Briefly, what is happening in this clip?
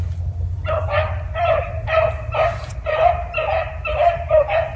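A pack of beagles baying on a rabbit's track, in full cry: a quick, continuous run of bay and yelp notes from several dogs.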